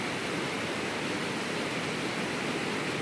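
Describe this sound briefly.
Small waterfall pouring down a rock chute into a creek pool: a steady rush of falling water.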